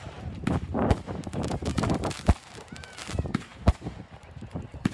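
Aerial firework shells bursting with sharp bangs, a thick run of them one after another about a second or two in, then single reports spaced through the rest.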